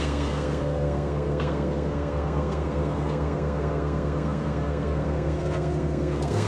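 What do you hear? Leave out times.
Excavator's diesel engine running steadily with hydraulic work noise.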